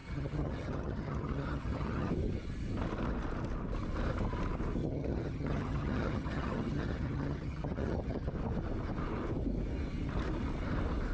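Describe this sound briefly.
Wind rushing over an action camera's microphone as a mountain bike descends a dirt trail, with its tyres rolling over the dirt and the bike rattling over bumps as scattered knocks.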